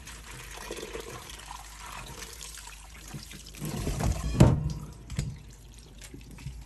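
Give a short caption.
Tap water running into a stainless-steel sink while soaked mushrooms and glass noodles are rinsed in a mesh strainer and glass bowl, with splashing.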